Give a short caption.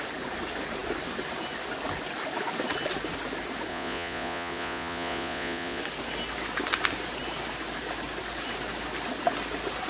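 Shallow stream trickling over stones, with occasional splashes and knocks from clothes being washed by hand in a metal basin in the water.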